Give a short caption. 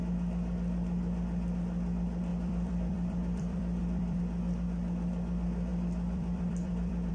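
Steady low machine hum at one constant pitch, like an appliance motor running, with a couple of faint light clicks of a plastic spoon in a plastic cup.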